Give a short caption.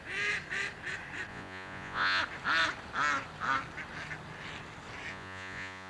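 Mallard ducks quacking in short repeated calls.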